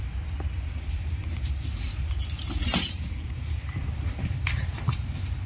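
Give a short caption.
Metal tether chain on a cow's halter jangling and clinking as she moves her head.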